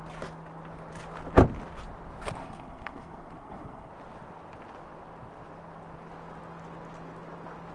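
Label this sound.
car door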